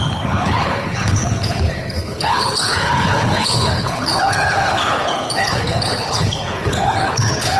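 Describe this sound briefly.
Basketball game on a hardwood gym floor: the ball bouncing, with voices calling out in the large hall.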